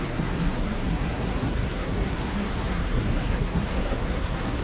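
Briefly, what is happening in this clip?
Thunderstorm: steady rain falling with thunder rumbling low.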